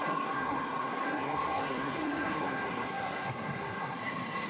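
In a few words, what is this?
train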